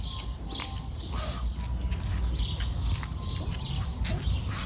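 Small birds chirping over and over, short high calls about two or three a second, over a steady low rumble.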